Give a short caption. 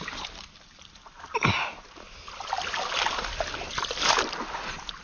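Water splashing and sloshing irregularly as someone moves about in deep water.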